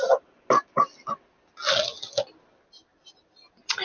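Handling noise from objects being moved on a table: three light knocks in quick succession and short bursts of rustling as things are set aside and the next piece is picked up.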